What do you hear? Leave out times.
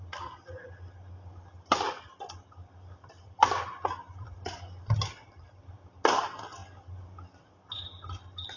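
Badminton rackets striking a shuttlecock in a rally.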